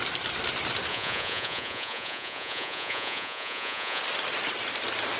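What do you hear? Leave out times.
Small hailstones pelting down in a loud, dense, steady patter of fine ticks.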